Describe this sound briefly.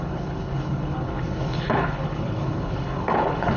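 Metal parts of a hydraulic gear pump, its gears, shaft and bushing blocks, knocking and clicking against the pump housing as they are fitted in by hand.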